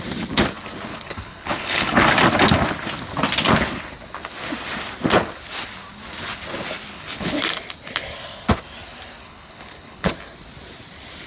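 Rustling of dry grass, leaf litter and banana leaves, with scattered short clicks and soft knocks, as someone moves over the ground and sits down on the leaves handling large citrus fruit. The rustle is loudest about two seconds in, and sharp single ticks follow now and then.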